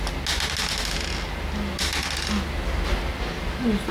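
Montessori golden bead material clicking and clattering as it is handled: a rapid run of small clicks about half a second in, and a shorter, sharper run at about two seconds.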